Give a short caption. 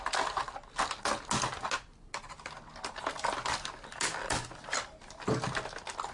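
Irregular plastic clicks, knocks and cracks as a robotic vacuum cleaner's plastic housing is pried and broken apart with a screwdriver.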